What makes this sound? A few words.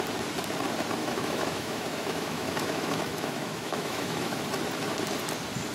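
ambience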